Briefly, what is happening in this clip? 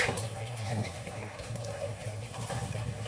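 Kitchen tap running steadily in a thin stream into a stainless steel sink.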